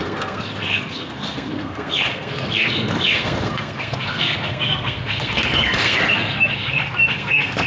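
Captive doves flapping their wings, with many short high chirps from birds.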